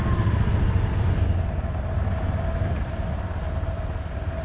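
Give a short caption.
Hero XPulse motorcycle engine running steadily while riding a gravel road, with wind noise on the helmet camera's microphone.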